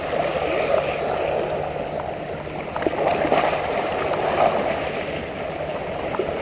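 Small sea waves lapping and gurgling against shore rocks, a steady wash with a few faint clicks.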